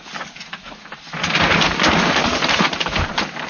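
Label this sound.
plastic sheet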